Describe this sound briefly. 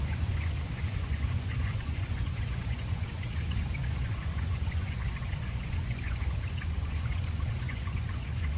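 Pond waterfall: water splashing and trickling steadily into a pond.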